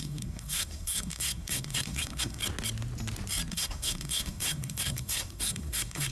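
A knife blade scraping the skin off a raw carrot in quick, repeated strokes, several a second.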